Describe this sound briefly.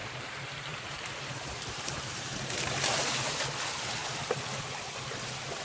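Shallow creek water running steadily over rocks and a small cascade.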